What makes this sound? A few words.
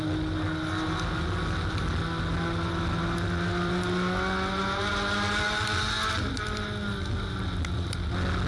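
race car engine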